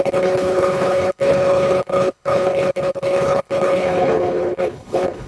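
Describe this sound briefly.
Steam whistle of 2-6-0 steam locomotive Everett Railroad #11, heard from inside the cab, sounding several notes at once. It blows the grade-crossing signal: long, long, short, long.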